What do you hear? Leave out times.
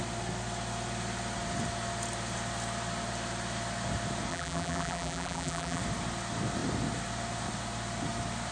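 Truxor DM 5000 amphibious carrier's engine running steadily.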